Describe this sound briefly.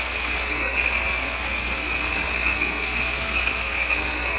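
A steady, high chirring night chorus of frogs and insects outside the nest box, over a low electrical hum from the nest-camera microphone.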